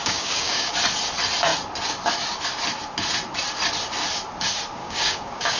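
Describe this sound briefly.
A stiff brush sweeping casting sand off the surface of a freshly cast aluminum table top, in repeated scratchy strokes.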